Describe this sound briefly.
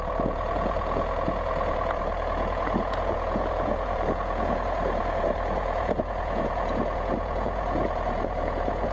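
GAZ-66 truck engine idling steadily.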